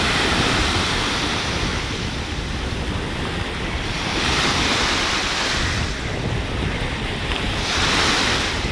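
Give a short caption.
Small waves breaking and washing in over shallow water.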